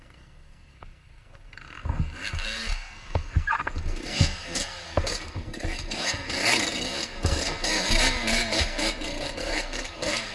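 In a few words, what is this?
dirt bike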